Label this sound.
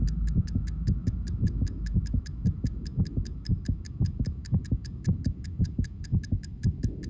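oven timer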